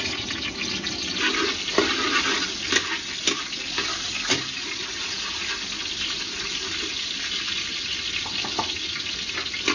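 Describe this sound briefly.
Minced garlic sizzling in hot oil in a steel wok, with a steady hiss. It is stirred with a metal spatula that scrapes and clicks against the pan now and then.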